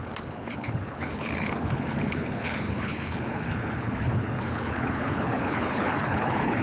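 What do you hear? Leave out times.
Street traffic noise heard from a bicycle.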